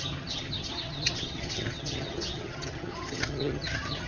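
Birds chirping rapidly and repeatedly in short high calls, with a single small click about a second in.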